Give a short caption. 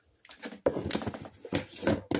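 A measuring spoon knocking, clicking and scraping as it scoops bouillon powder from a jar and taps against the jar and pot: a string of separate sharp knocks.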